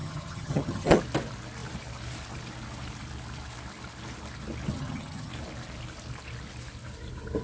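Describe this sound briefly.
Sauce simmering and bubbling in a wok while a metal ladle stirs and scrapes through it.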